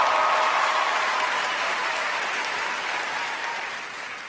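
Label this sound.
audience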